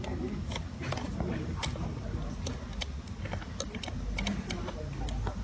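Scattered light metallic clicks and taps from a scooter battery cable's terminal lug and small screws being handled while hooking up a new battery, with two sharper clicks near the start and about one and a half seconds in.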